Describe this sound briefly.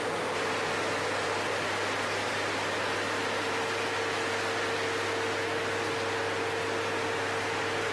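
Vehicle driving along a road.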